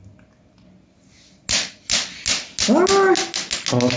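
A small ball dropping and bouncing on a hard marble floor: a quick run of clicks that come closer and closer together near the end. Before it there is a sudden scuff about one and a half seconds in, then a short whoop that rises and falls in pitch.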